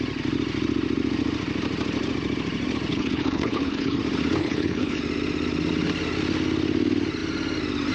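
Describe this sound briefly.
KTM 1290 Super Adventure R's V-twin engine, fitted with a Wings aftermarket exhaust, running at a steady, even engine speed while the bike is ridden along a muddy off-road lane.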